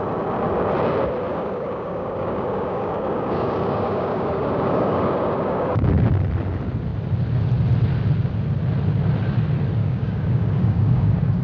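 Nike anti-aircraft missile launch: a steady rushing rocket roar on an old film soundtrack, which about six seconds in switches abruptly to a deep, low rumbling blast as the missile strikes its target aircraft.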